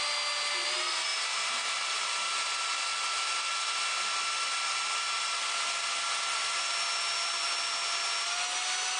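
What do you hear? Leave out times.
Bosch GBH 2-28 DFV rotary hammer in rotation-only mode, with no hammer blows, drilling a steel angle bar with a high-speed steel twist bit; the motor gives a steady whine.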